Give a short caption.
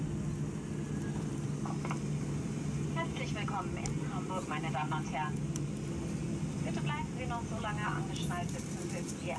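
Cabin noise of an Airbus A320 rolling out on the runway after landing: a steady low rumble with the hum of its CFM56 engines at idle.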